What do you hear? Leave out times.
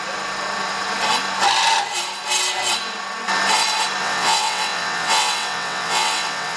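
Metal-cutting circular cold saw running.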